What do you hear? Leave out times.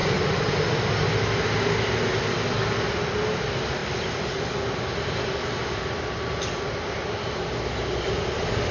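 Electric trains running along the elevated tracks, the last of them a red Siemens Taurus electric locomotive with double-deck coaches: a steady rumble of wheels with a constant mid-pitched hum.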